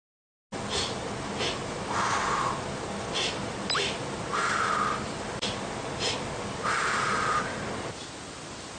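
A person doing Lamaze-style 'hee-hee-whoo' breathing, three rounds of two short, sharp breaths followed by a longer blowing exhale.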